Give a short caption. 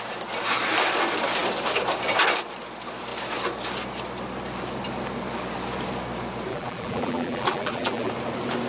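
GMC 4x4 truck heard from inside the cab, its engine running at low trail speed under uneven knocks and rattles as it rocks over the rough, rutted trail.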